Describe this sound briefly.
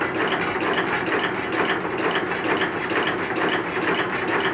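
Brush-making machine running, a fast, regular mechanical clatter from its cranks and gears as it winds plastic bristles into a brush.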